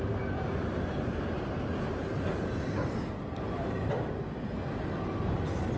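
Freight train of enclosed autorack cars rolling past close by: a loud, steady rumble of steel wheels on rail, with thin squealing tones from the wheels now and then.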